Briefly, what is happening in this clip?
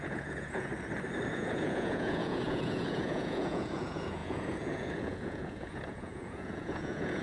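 Traxxas E-Maxx electric RC monster truck driving over gravel: the motor whines and the tyres crunch on loose stones, swelling and fading several times as the truck speeds up and turns.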